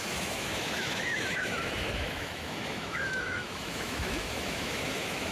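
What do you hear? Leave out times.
Sea surf washing on the shore with wind buffeting the microphone.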